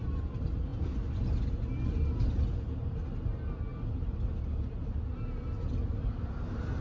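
Inside a moving London double-decker bus: steady engine and road rumble, with a few faint short high squeaks over it.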